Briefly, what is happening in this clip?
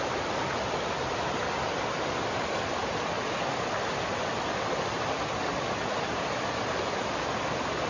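Shallow rocky mountain stream running over stones and small riffles: a steady, even rush of water.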